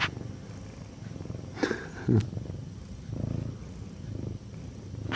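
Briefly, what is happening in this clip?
Domestic cat purring close up while its chin is scratched.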